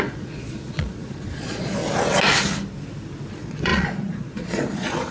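Table knife sawing through sheet cake and scraping against the metal baking pan: a few soft knocks and rubbing scrapes, the loudest about two seconds in.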